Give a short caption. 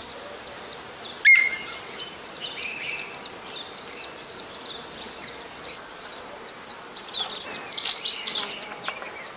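Small birds chirping and trilling in the forest.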